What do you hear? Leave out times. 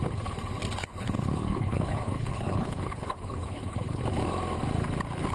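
BMW GS adventure motorcycle's engine running while it is ridden on a rough trail, the note rising and falling with the throttle.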